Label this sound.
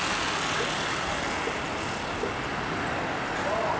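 jet engine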